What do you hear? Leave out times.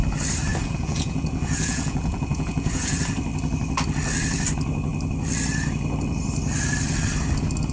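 Fishing boat's engine running steadily with a low drone.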